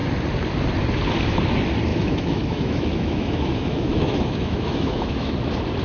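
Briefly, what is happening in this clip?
Surf washing steadily on the beach, with wind buffeting the microphone.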